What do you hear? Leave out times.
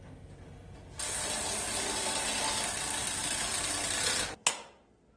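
Workshop tools at work on a steel vehicle chassis.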